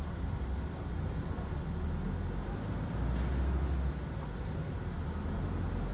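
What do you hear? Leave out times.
Running sound inside a 2007 Nissan Diesel Space Runner RP city bus as it drives along: a steady diesel engine rumble with road noise.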